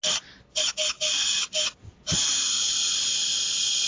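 Surgical power driver drilling a 2.4 mm guide pin through the fibular head. It gives a few short bursts of high-pitched whine, then runs steadily from about halfway in.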